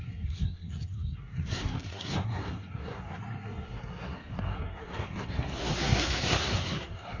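Scraping and rustling noises with a few sharp clicks over a steady low rumble; a louder rustling hiss swells about five and a half seconds in and lasts over a second.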